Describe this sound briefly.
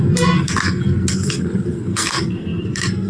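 A metal spoon stirs yogurt and chopped vegetables in a ceramic bowl, with irregular clinks and taps as the spoon hits the bowl, over a steady low hum.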